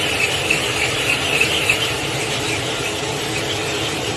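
Wire whisk stirring almond flour into hot milk in a stainless steel saucepan: a continuous squeaky scraping swish that swells and fades with each stroke, over a low steady hum.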